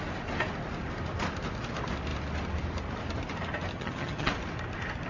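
Shopping cart wheels rolling across parking-lot asphalt, a steady rattling rumble with a few sharp clacks from the cart.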